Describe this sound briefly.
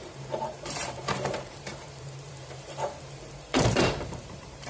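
Plastic kitchenware handled on a stone countertop: a plastic mixing bowl and a plastic food container knocked and set down in scattered clicks and clatters.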